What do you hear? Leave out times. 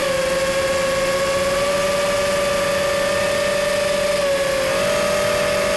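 Racing quadcopter's Cobra 2204 2300 kV brushless motors spinning Dalprop 5040 three-blade props in flight, heard from a camera mounted on the quad.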